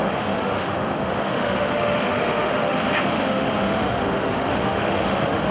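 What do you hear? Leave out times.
Fire hose nozzle hissing as it sprays foam onto a semi-trailer's burnt wheels, over the steady drone of a running engine. A few faint clicks.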